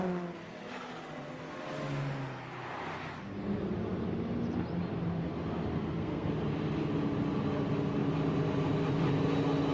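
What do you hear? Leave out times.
Historic race cars accelerating hard past one after another, their engines revving up and dropping back at a string of gear changes.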